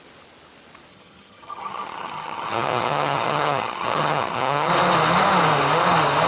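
A small motor starts up a little under one and a half seconds in and runs with its pitch swinging up and down about once a second, getting louder, then climbs higher near the end.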